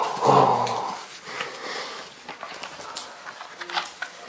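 A short low voice-like sound in the first second, then a small dog in a plastic cone collar moving about close by: sniffing and snuffling with scattered soft clicks and knocks.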